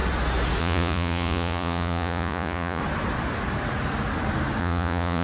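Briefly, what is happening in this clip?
Road traffic: several cars passing one after another, with a steady low rumble of engines and tyres that swells as each one goes by.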